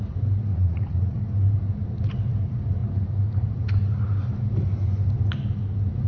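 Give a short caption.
A steady low hum with a few faint clicks and taps scattered through it.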